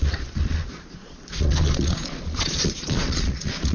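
Irregular rustling, low thumps and light clicks of hands handling dog leashes and clips, with small dogs scuffling about close by.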